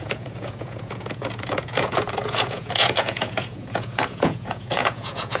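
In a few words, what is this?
plastic packaging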